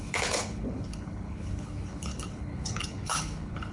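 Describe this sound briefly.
A pleated paper lampshade being handled: paper rustling and crinkling in irregular bursts, with a few sharp clicks.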